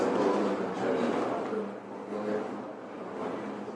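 A man's voice talking over steady noise from a crowded room, fading after about two seconds into quieter background voices and room noise.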